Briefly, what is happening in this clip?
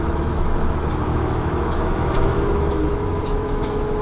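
Dennis Trident double-decker bus heard from inside its passenger deck while driving: the diesel engine and drivetrain run with a low rumble and a pitch that rises and falls as the bus pulls away and changes gear, along with interior rattles.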